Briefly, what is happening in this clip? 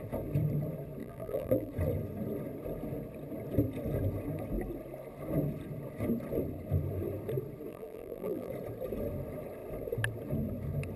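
Muffled underwater water noise: waves and swell sloshing and rushing around an action camera in its waterproof housing, with a few faint ticks.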